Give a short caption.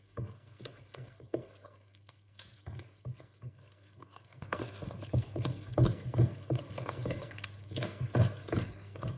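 Wooden spoon beating a thick almond batter in a stainless steel mixing bowl.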